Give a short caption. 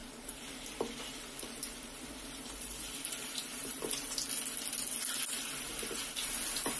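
Masala-coated prawns sizzling as they fry in hot oil in a pan, the sizzle slowly growing louder as more pieces are dropped in one at a time. Scattered sharp ticks and pops run through it.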